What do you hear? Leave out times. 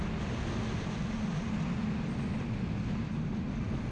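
Car engine and tyre and wind noise as the car drives down a mountain road.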